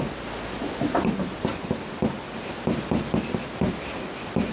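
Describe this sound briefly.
Chalk writing on a blackboard: a faint, irregular series of light taps and short scratches as characters are written out.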